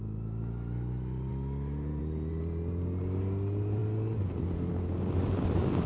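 Motorcycle engine accelerating, its note rising steadily in pitch for about four seconds, then the rising note breaks off and wind noise on the microphone grows louder as speed builds.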